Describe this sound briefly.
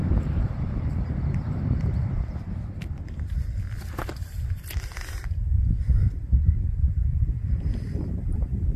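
Wind buffeting the microphone, a low rumble that rises and falls.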